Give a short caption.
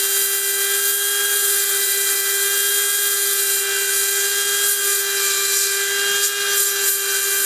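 Handheld hot air plastic welder running continuously: its blower motor gives a steady, even-pitched whine over a rush of air through the nozzle, with no change in speed.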